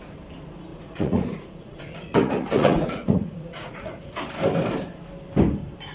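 Wooden kitchen drawer being pulled open and handled, a series of knocks and scrapes over about four seconds.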